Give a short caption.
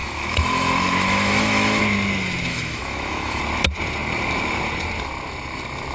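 ATV engine running along a rough dirt trail, pulling steadily.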